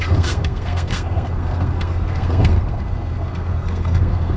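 Motorhome engine pulling hard up a steep climb in first gear, a steady low drone heard from the cab, with scattered clicks and rattles as it crosses a potholed road.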